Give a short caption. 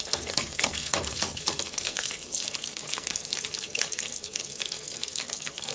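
Flour-coated chicken wings deep-frying in hot oil in a pot: a steady crackling sizzle, with a few light knocks.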